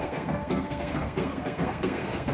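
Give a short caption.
Automatic horizontal-blind production machine running, with a steady dense mechanical clatter of many small knocks.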